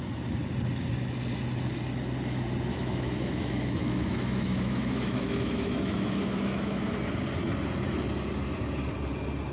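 Diesel engine of a light dump truck running steadily as the truck drives past close by on a muddy dirt road. It grows louder toward the middle and eases slightly as the truck pulls away.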